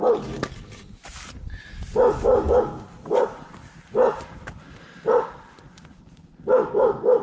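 A dog barking repeatedly, with single barks and quick runs of three barks a second or two apart.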